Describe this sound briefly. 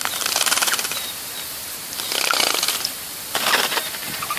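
Red-vented bulbuls bathing in a shallow pool, splashing water and fluttering their wings in about five short bursts with brief pauses between them.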